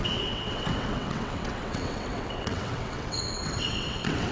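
Basketball dribbled on an indoor court, with sneakers giving short high squeaks on the floor several times and a few sharp knocks, all echoing in a large gym hall.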